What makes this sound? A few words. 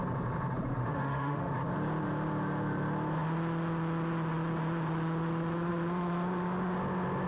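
race car engine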